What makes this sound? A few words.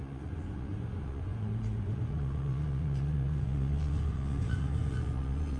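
train engine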